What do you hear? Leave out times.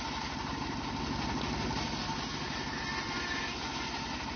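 Homemade bandsaw sawmill running steadily while its blade rips dry acacia boards into strips.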